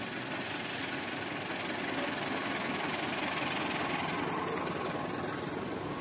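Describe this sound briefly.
Diesel-electric locomotive hauling a passenger train out of the station.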